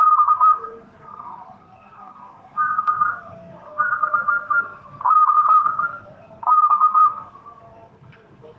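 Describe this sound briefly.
Local zebra dove (perkutut) singing.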